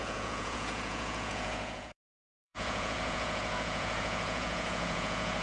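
Steady hum of an idling vehicle engine, cut to silence for about half a second a little over one and a half seconds in.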